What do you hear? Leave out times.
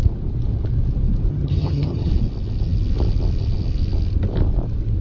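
Wind buffeting the microphone of a camera riding along a paved trail by bicycle.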